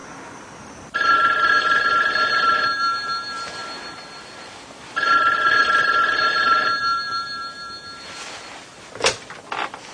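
Telephone ringing twice, each ring about two seconds long with the bell fading after it, then a short click about nine seconds in.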